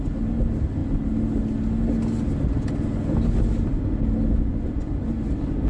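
Mercedes G-Class's twin-turbo V8 running at low, steady revs as the SUV crawls over rough, rocky ground, with the rumble of tyres on the rocks and a few faint clicks.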